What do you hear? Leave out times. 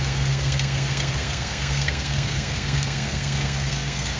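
Steady rain falling into a shallow puddle on pavement, the drops splashing on the water. A low hum comes and goes underneath.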